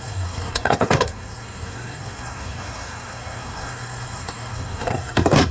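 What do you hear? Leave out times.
A low steady hum with a series of sharp knocks and thuds.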